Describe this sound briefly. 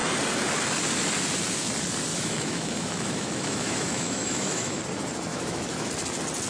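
Cabin drone of a high-wing light aircraft's piston engine and propeller, steady with fixed humming tones.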